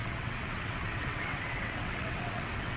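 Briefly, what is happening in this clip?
Steady outdoor background rumble, even and unbroken, heaviest in the low end, with no distinct events.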